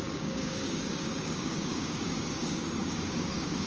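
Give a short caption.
Hidromek HMK300LC-3 crawler excavator's diesel engine running steadily as it works, a dense drone with a few steady low tones.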